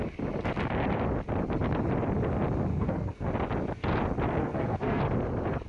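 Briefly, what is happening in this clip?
Wind buffeting the camera microphone on an e-mountain bike riding a dry dirt singletrack: a steady rush broken by many short knocks and rattles from the tyres and bike over bumps.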